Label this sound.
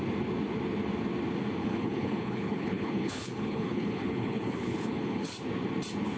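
train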